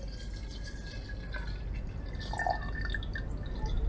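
40% wheat spirit being poured into a jar over viburnum berries in syrup: a continuous pouring and splashing of liquid that grows louder toward the end.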